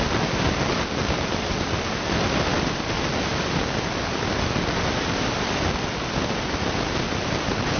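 Steady, even hiss with no distinct events.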